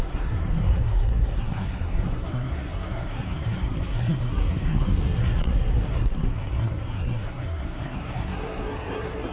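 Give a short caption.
Airbus A320 jet engines running as the airliner rolls along the runway, mixed with heavy wind rumble on the microphone.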